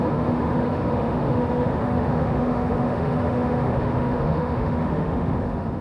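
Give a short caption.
Scania DSC 11 six-cylinder diesel engine of a 250 kVA generator set running steadily at a constant speed.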